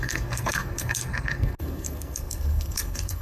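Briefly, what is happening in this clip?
Cats eating dry kibble: a rapid, irregular series of crunches and clicks as the pellets are bitten and chewed.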